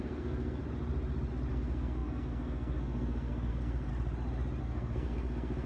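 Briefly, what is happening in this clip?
Steady city street traffic, with vehicle engines giving a continuous low hum.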